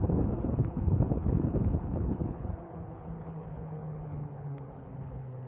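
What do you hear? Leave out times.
Royal EV electric golf cart driving at about 26 mph, with wind buffeting the microphone.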